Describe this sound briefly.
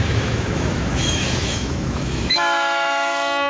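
Diesel freight locomotives running past at close range: a steady engine drone with wheel and rail noise.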